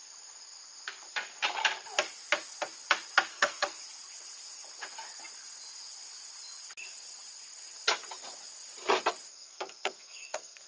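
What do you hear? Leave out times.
A steady, high insect chorus of crickets or cicadas.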